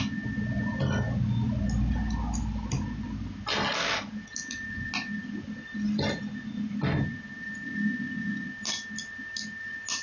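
K'nex plastic rods and connectors clicking and snapping together as they are fitted by hand, in irregular clicks with a few short rattles of loose plastic pieces.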